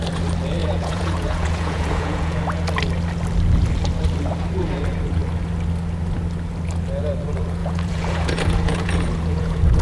菓葉村, Huxi Township - Small fishing port
Small fishing port, In the dock, Tide
Zoom H2n MS+XY